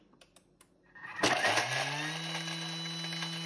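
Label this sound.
food processor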